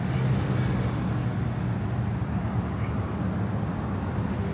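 Steady outdoor background noise: an even low rumble with hiss, level throughout, with no distinct knocks or events standing out.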